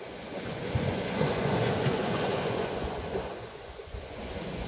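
Sea surf washing onto a pebble beach, a steady rush that swells and eases, with wind buffeting the microphone.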